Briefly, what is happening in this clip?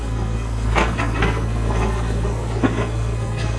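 Sany mini excavator's diesel engine running steadily under load while the boom, arm and bucket are worked hydraulically, with frequent sharp knocks and clanks as the arm and bucket move.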